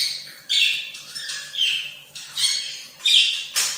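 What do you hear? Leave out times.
A bird chirping repeatedly.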